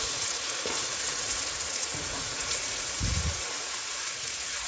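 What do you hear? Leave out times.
Vegetables sizzling in oil in a kadhai while being stirred with a wooden spatula: a steady frying hiss with a few light knocks and scrapes of the spatula on the pan.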